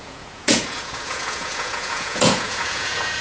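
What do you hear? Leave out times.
N gauge model train running on the layout.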